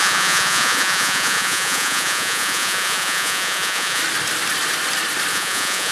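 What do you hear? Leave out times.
Plarail battery-powered toy freight trains running on plastic track: a steady whirring of small motors and gears with the wheels and wagons rattling along the rails.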